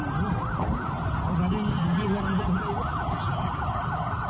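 Emergency vehicle siren in yelp mode, its pitch sweeping rapidly up and down several times a second, over steady background noise.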